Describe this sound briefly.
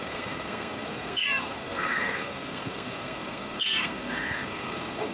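Western jackdaws calling.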